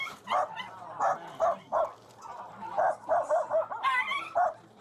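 Small dogs barking repeatedly, about two sharp barks a second, with a couple of higher, rising yelps at the start and about four seconds in.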